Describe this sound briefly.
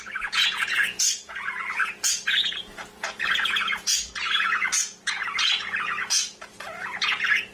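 Several budgerigars chattering and warbling together: a dense run of chirps, squawks and sharp clicks.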